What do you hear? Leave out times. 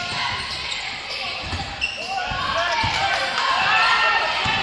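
Basketball dribbling and bouncing on a hardwood gym floor amid crowd chatter and shouts.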